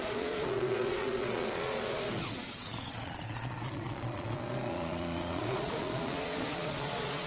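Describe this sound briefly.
Drag cars doing burnouts.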